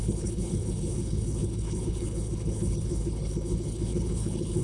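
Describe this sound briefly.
Ford 6.7 L Power Stroke turbo-diesel V8 idling steadily, heard from behind the truck at the exhaust.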